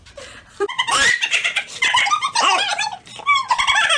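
A person's wordless vocal sounds. After a quiet start there is a sudden loud outburst about a second in, then a run of short, high-pitched squeals.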